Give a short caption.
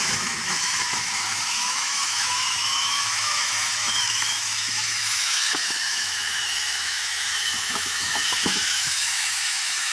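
Electric angle grinder fitted with a small chainsaw attachment.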